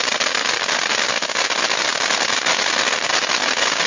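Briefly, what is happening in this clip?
Blackboxx Nova ground fountain burning.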